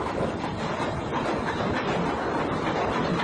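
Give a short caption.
Ship's anchor chain running out uncontrolled over the windlass, a loud continuous clattering rattle.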